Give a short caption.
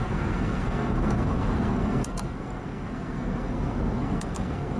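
Steady road noise inside a moving car's cabin at about 30 mph: engine, tyre and wind drone.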